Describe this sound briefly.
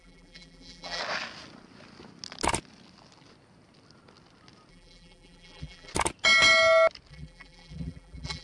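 Soft scattered rustling as soil and potato plants are worked by hand, broken by two sharp clicks.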